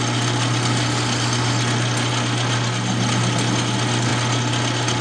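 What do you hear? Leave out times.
Metal lathe running at a steady speed, with a constant low hum.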